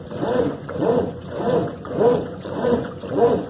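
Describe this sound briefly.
Consul Maré CWL10 top-loading washing machine agitating a load of cloths in soapy water.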